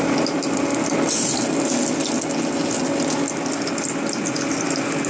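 Slices of egg-dipped toast bread sizzling and crackling in hot oil in a frying pan, steady throughout with a low hum underneath.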